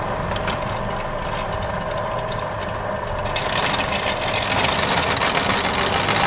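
Drill press with a 2 hp electric motor running steadily. About three seconds in, the bit starts cutting into a flat steel strip, adding a harsh grinding hiss that grows louder.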